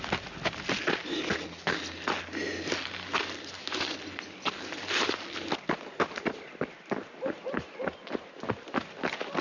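A trail runner's footsteps on loose gravel and rock, short crunching strikes at a steady running stride of about three steps a second.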